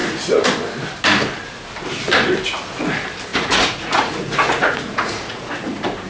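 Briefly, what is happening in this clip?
Chairs and furniture being moved as people get up and change seats at a table: irregular knocks, scrapes and rustles.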